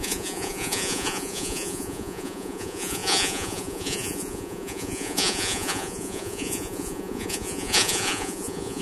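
A metal spoon scraping and knocking inside a pressure cooker as rice is spooned in and stirred into the potato masala, in short strokes a second or two apart, over a steady low hum.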